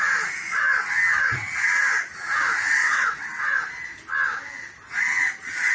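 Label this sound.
crow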